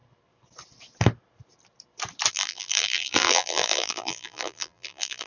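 Foil trading-card pack wrapper being torn open and crinkled in the hands: a dense run of crackling from about one and a half seconds in, with one sharp crack near the middle. A single light knock comes about half a second in.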